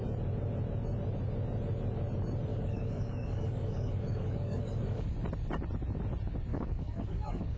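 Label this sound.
ship engine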